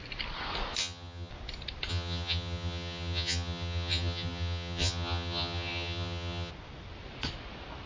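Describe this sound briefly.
Scattered sharp clicks and light rustling from a dome tent being pitched: pole sections and clips clicking, with a few soft thuds and fabric rustling between.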